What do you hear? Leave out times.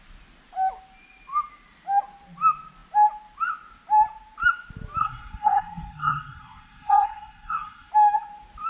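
Gibbons singing together.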